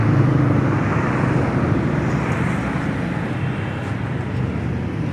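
A steady running motor, a low hum with a wash of noise over it, easing slightly and then cutting off suddenly near the end.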